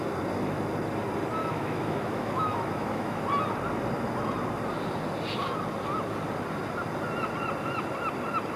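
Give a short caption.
Birds calling over a steady background hum: scattered single short calls.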